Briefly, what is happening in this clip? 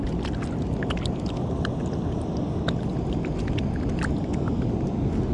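Steady rushing noise of wind and sea over an exposed reef flat, with many small sharp clicks and ticks scattered through it.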